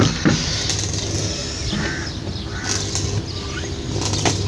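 A car's steel wheel with its tyre being handled and fitted back onto the hub: a couple of sharp knocks in the first half-second, then quieter bumps and scrapes.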